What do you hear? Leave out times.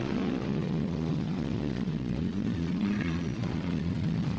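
Engines of a pack of motorcycles running together, a steady, loud, low, dense drone that holds at one level.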